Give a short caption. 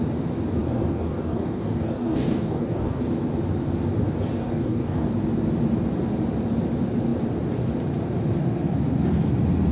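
Interior noise of a moving city bus: steady engine and road rumble.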